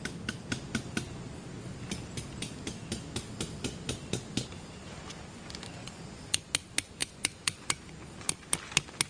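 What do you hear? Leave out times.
A hammer tapping metal tent stakes into the ground.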